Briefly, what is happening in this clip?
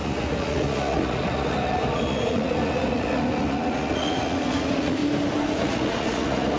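Orange JR Osaka Loop Line electric commuter train pulling out of the platform and accelerating away.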